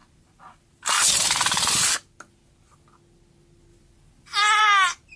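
A slime-filled rubber balloon with its end snipped open, emptying: about half a second in, a second-long sputtering flutter as its contents force out; near the end, a short wavering squeal from the stretched rubber, followed by a rushing hiss.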